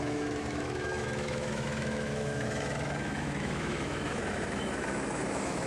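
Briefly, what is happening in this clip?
LAPD police helicopter circling low overhead: steady rotor beat and turbine whine, with a slow sweeping shift in tone as it moves.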